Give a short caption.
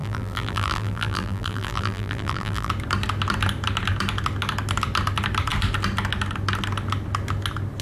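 Budget custom mechanical keyboard being typed on continuously at a steady, fast pace: a dense run of key clacks with no breaks.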